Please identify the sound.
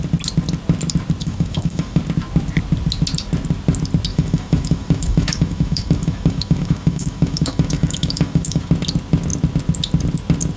Sound effects > Objects / House appliances
Llave de agua en lavaplatos Valparaiso
Percussive pattern of water on a sink.
water, Chile, Valparaiso, South, America, field, sink, recording